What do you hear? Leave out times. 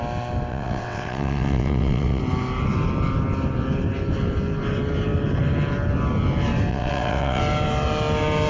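Large radio-controlled model airplane's propeller engine flying past, its pitch sweeping up and down as it passes and changes throttle.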